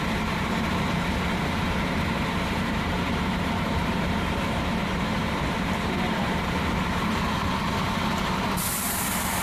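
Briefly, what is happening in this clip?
A coach's diesel engine idling steadily while parked.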